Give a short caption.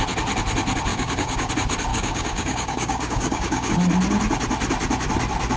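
Coloured pencil shading on drawing-pad paper: the lead scratches across the page in a steady run of quick, short back-and-forth strokes.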